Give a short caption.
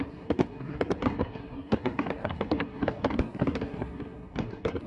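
Fireworks display.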